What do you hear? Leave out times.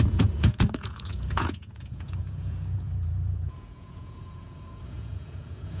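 Car tyre rolling over and crushing objects on asphalt.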